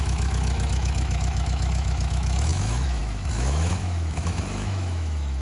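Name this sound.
car engine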